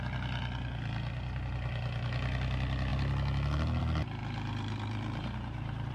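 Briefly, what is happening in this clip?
Heavy diesel engines of earthmoving machines, a bulldozer and dump trucks, running and working, rising and falling in pitch.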